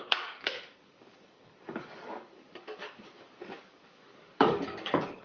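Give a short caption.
Metal candle-carving tools and their wooden case being handled on a tabletop: irregular sharp clinks and knocks in clusters, with quiet gaps between.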